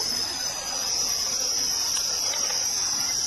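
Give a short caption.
Steady, high-pitched drone of insects in the background, with a few faint ticks.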